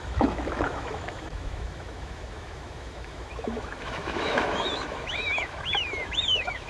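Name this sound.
waterfowl chick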